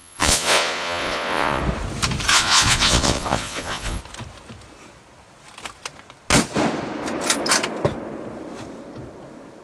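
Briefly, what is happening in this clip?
Hunting rifle fired repeatedly.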